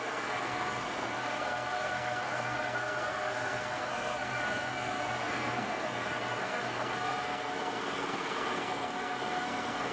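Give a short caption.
Hockmeyer immersion mill running, its 10 HP explosion-proof motor driving the bead-filled milling head.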